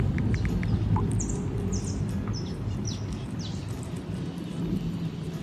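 Cats crunching dry kibble close to the microphone over a low rumble, with birds giving several short high chirps from about one to two and a half seconds in.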